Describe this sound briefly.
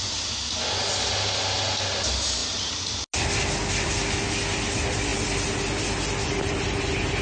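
A spinning polishing wheel grinding saw-blade teeth.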